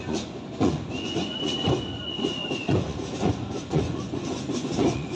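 Noise of a marching crowd on a street, with repeated low thumps roughly twice a second. A steady high-pitched tone starts about a second in and holds for about two seconds; a shorter one sounds near the end.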